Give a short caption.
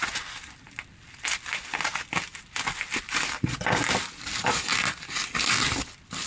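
Plastic bubble wrap crinkling and tearing as it is cut with a folding knife and pulled open by hand.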